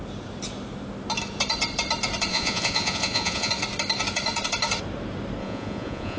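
A spatula stirring fast in a glass jar of liquid soap to mix in the essential oil, knocking against the glass in a quick even rattle of about eight knocks a second for a few seconds, then stopping abruptly.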